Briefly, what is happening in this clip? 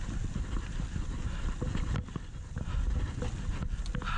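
Mountain bike riding over a rough dirt trail: tyre noise on the dirt with the bike's chain and frame clattering over bumps.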